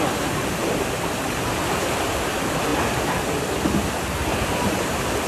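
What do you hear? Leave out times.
Steady rush of fast, turbulent river water pouring past a dam.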